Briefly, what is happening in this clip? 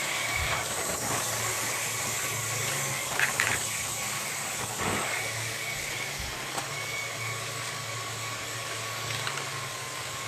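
Lego Technic model running: XL and M motors driving conveyor belts and mechanisms, a steady whirring with a thin high gear whine.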